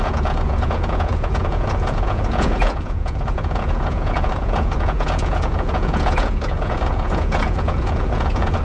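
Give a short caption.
Rally car's engine running with tyre and road noise, heard inside the cabin, steady and loud, with frequent knocks and rattles throughout.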